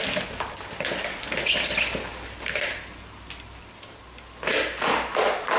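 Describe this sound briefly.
Gloved hands mixing raw shrimp with tapioca starch in a large plastic mixing bowl: irregular squelching, rustling and clicks of shrimp against the bowl.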